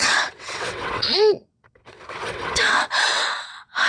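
A woman's strained breathing and a short grunt of effort as she pushes heavy bed frames, then a sudden, loud, forceful exhale about three quarters of the way in.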